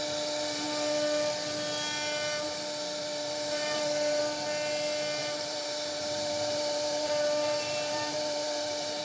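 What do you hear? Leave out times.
CNC router spindle running with a steady whine while its bit carves scrollwork into a wooden panel, the rough noise of the cutter chewing through the wood over it.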